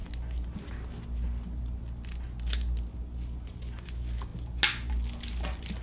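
Heavy cable cutters crunching through thick 1-gauge copper welding cable to cut off a battery terminal, with scattered clicks as the strands give and one sharp snap about four and a half seconds in.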